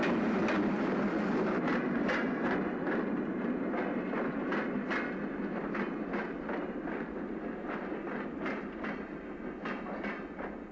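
A steady rumbling noise with regular sharp clacks about two or three times a second, slowly fading away.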